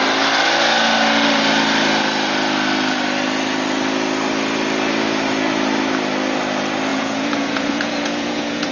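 Air-cooled flat-twin engines of Citroën 2CV-based off-road cars running under load. One passes close at the start, where the sound is loudest, and the engine note then holds steady as another climbs a slope. A few short knocks come near the end.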